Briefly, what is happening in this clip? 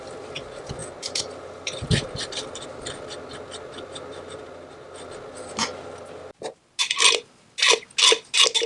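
Small cast-iron and steel slide-rest parts of a Barnes velocipede treadle lathe clinking, knocking and scraping as they are handled and fitted together by hand. A faint steady hum comes first.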